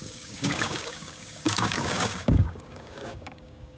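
Water splashing and sloshing in a boat's livewell, then the livewell lid shuts with one sharp thump about two and a half seconds in.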